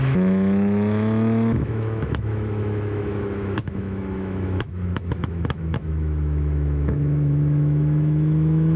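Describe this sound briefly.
Nissan Skyline R34 GT-R's RB26DETT twin-turbo straight-six on a custom 3-inch exhaust, driven hard.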